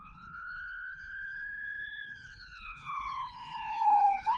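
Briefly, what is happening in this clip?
Siren wail, one slow rise in pitch and a long fall.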